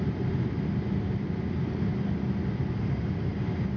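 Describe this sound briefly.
Boeing 787 Dreamliner cabin noise during the climb after take-off: a steady, loud, low rumble of the engines and airflow, heard from a window seat over the wing, with a faint steady hum above it.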